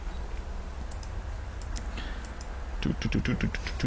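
Computer keyboard typing: a few scattered keystrokes, then a quick run of keys near the end, over a low steady hum.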